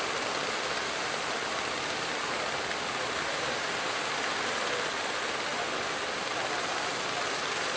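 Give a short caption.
Steady rushing noise of choppy surf and breaking waves, with the engines of wooden fishing boats running under it.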